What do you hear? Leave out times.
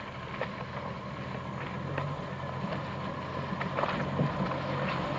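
Jeep engine running at low revs as the vehicle crawls over a rough dirt track, growing louder as it approaches, with scattered knocks and rattles from the body jolting over the ruts.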